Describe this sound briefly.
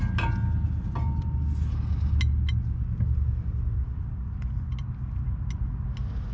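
Metal clicks, clinks and knocks of hand tools and brake parts as the brake caliper bracket and rotor come off a wheel hub.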